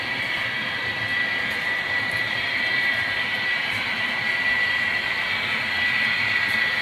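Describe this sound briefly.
HO scale model trains running down a layout helix.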